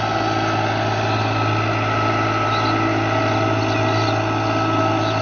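Farm tractor's diesel engine running steadily under load as it pulls a rotary tiller through a muddy field, a constant drone with no change in pitch.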